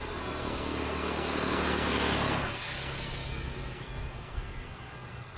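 A brief low wind rumble, then a road vehicle going past: engine and tyre noise that grows louder, peaks about two seconds in, and fades away.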